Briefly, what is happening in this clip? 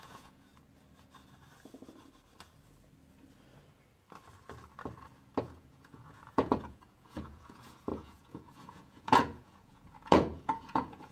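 Hard plastic parts of a Lexmark laser-printer imaging unit being handled.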